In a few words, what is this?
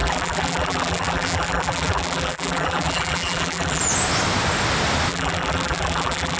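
bird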